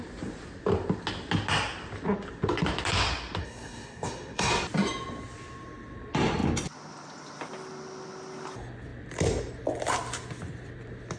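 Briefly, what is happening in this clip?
Chef's knife chopping on a wooden cutting board.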